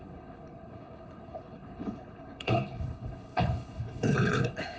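A woman burping after a swallow of moscato rosé wine.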